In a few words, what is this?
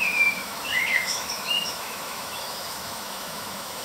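bird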